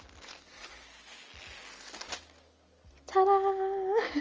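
A protective paper sheet rustling and crinkling as it is peeled off a laptop screen, followed by a woman's long, loud excited squeal that rises in pitch at the end.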